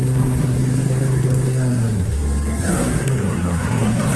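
Datsun 280Z engine running loud through a straight-piped exhaust with a small welded-in resonator. It holds a steady note that turns deeper about two seconds in, then falls briefly in pitch near the end.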